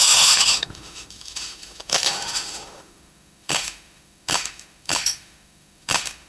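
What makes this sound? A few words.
BB gun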